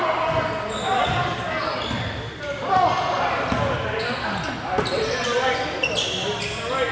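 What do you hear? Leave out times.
A basketball bouncing on a hardwood gym floor amid players' and spectators' voices and calls, echoing in a large gymnasium.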